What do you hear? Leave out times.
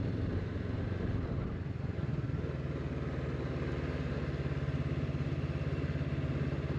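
Honda CB500X's parallel-twin engine running steadily on the move.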